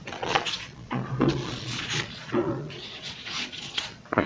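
Sheets of painted paper being handled and shuffled on a table: a run of soft, irregular rustles and light taps.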